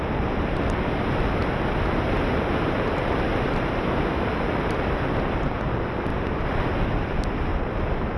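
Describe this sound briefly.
Loud, steady wind rush buffeting the built-in microphone of a Runcam 6 action camera mounted on a flying RC model's wing.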